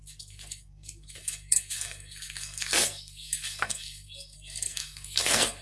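Fresh Malabar spinach (poi saag) leaves handled on a plate: irregular crisp rustles and crunches, the loudest about two and a half seconds in and a longer one just before the end, over a steady low hum.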